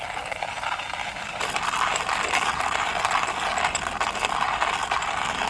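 Hand coffee grinder being cranked, its burrs crunching coffee beans in a fast, continuous grating; it gets louder about one and a half seconds in.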